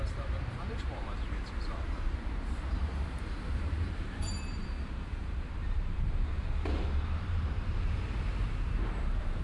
cologne, kleiner griechenmarkt, gastronomie + strasse
gastronomie mit tischen auf der strasse, gesprächsfetzen, die küchenklingel, verkehr
soundmap nrw - social ambiences - sound in public spaces - in & outdoor nearfield recordings